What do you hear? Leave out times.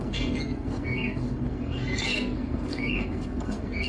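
Close-up eating sounds: wet chewing and lip-smacking of a mouthful of rice and curry.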